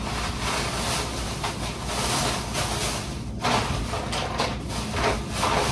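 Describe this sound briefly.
Irregular rustling and a few light knocks of grocery packages being handled and moved about.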